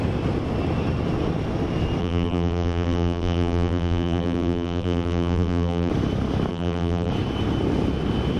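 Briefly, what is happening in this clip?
The Douglas AD-1 Skyraider's Wright R-3350 eighteen-cylinder radial engine running on the ground, with its propeller turning.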